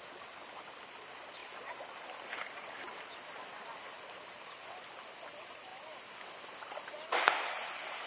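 Gentle sea water lapping, with faint distant voices. About three-quarters of the way in, it turns suddenly louder as small waves wash over a shallow pebble beach.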